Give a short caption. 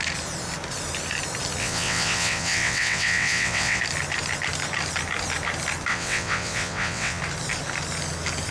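A spray-paint can.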